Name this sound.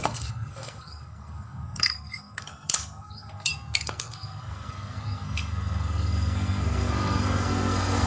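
metal parts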